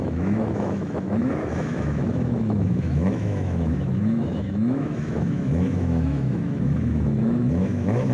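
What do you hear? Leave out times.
Supercharged Honda Civic Si four-cylinder being revved up and down repeatedly while staged for a drag launch.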